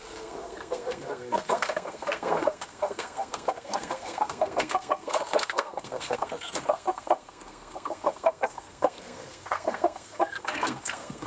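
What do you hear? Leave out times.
A flock of Bangkok game chickens, roosters and hens, clucking on and off, with many short sharp clicks among the calls.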